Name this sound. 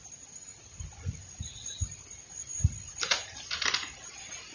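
rushing noise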